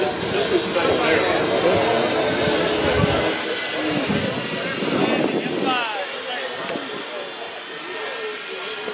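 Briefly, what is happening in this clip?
Electric ducted-fan model jet flying overhead, a steady high fan whine that drifts slowly lower in pitch, with people talking nearby.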